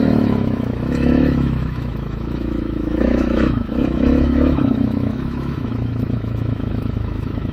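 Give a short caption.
Dirt bike engine running, its pitch rising and falling with the throttle.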